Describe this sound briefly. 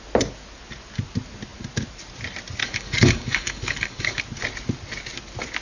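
Hand tools and screws working on a 1:8 RC buggy chassis as screws are driven in by hand: scattered small clicks, scrapes and taps at an uneven pace.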